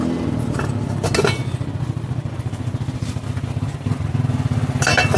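A few sharp metal clinks and knocks near the end as a Garuda crankshaft is set into an aluminium motorcycle crankcase half to check its clearance. Under them runs a steady low engine hum with a fast even pulse.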